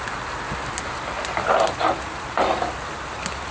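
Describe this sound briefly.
Food sizzling faintly and steadily in a cast iron pan on a wood-burning stove, with occasional sharp crackles.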